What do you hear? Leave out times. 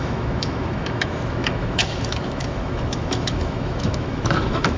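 Small metallic clicks and scrapes of pliers working a hose clamp on a rubber lower radiator hose.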